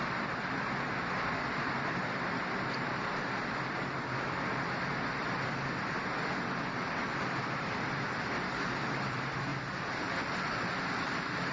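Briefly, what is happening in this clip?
Metro-North M8 electric multiple-unit train at the platform, giving a steady hum and rushing fan-like noise with no change in pitch.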